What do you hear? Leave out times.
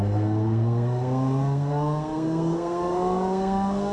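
Race car engine heard from inside the cabin, pulling hard with its pitch climbing, dropping sharply at a few upshifts, and sliding down as the car slows for corners before climbing again.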